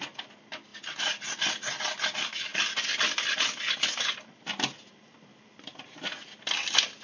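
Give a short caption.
A kitchen chef's knife blade drawn repeatedly across the edge of a sheet of paper, scratching and rasping through it in uneven strokes with quiet pauses between them. The dull edge catches and tears the paper rather than slicing it cleanly.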